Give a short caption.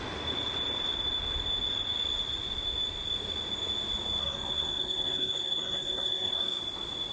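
Train rolling past on the rails with a steady rush of wheel and rail noise.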